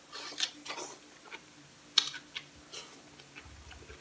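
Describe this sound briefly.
Boiled crawfish being peeled by hand over a bowl of butter sauce, with irregular shell clicks and crackles mixed with chewing.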